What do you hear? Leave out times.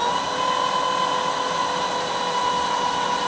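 Starter cranking an International MaxxForce DT (DT466-family) diesel that does not start.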